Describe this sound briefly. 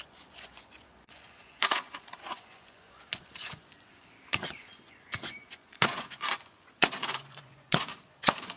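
Cartilage and bone of a large fish's head cracking and crunching as its gills are cut and pulled out with a knife.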